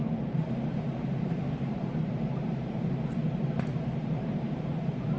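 Steady mechanical hum, with two faint ticks about three seconds in as a plastic spice shaker is tipped and shaken.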